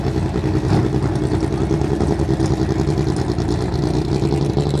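Lancia Delta Integrale RR1 EVO drag car's heavily modified 2.0-litre turbocharged four-cylinder idling with a steady, uneven beat and no revving.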